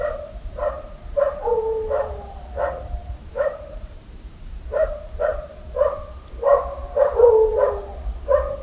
Soundscapes > Nature
dogs barking at night
one, then two, then several dogs are barking faraway by night.